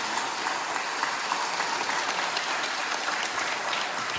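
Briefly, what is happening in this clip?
A large audience applauding, dense and steady.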